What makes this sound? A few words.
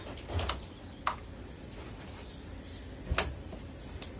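motorcycle controls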